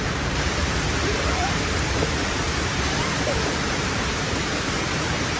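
Steady, even rushing ambience of a forest campsite, with a few faint short rising chirps about one and a half and three and a half seconds in.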